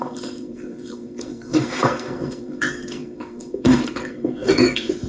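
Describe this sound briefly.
Metal spoon clinking and scraping against a soup bowl several times.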